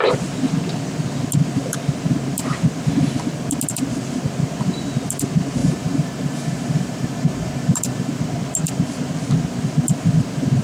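Scattered sharp clicks of computer keys and mouse buttons, including a quick run of four about four seconds in, over faint low room hum.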